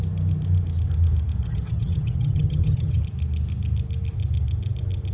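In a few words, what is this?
animal call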